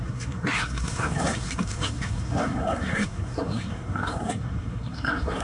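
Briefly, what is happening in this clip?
Shih Tzu making short yips and grunts as it runs.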